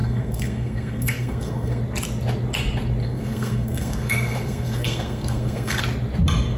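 Close-miked chewing of a chimichanga, with wet mouth clicks and smacks throughout. One low thump about six and a half seconds in is the loudest sound.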